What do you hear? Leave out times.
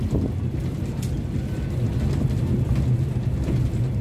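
Toy train running along its track, heard from inside a carriage: a steady low drone of the train with rolling noise.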